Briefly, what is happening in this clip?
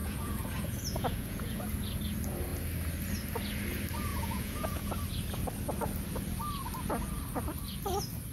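A flock of young roosters and chickens clucking, with short scattered calls throughout, over a steady low rumble.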